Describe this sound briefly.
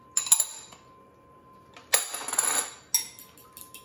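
Metal fork clinking against a ceramic bowl while beating eggs into whipping cream.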